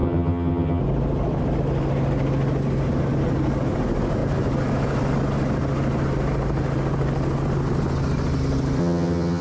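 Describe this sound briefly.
Helicopter in flight heard from on board: a loud, steady drone of rotor and engine.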